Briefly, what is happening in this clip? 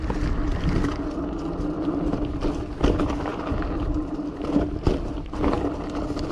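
Giant Fathom 2 mountain bike riding a dirt singletrack trail.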